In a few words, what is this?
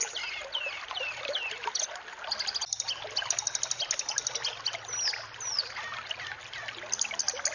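songbird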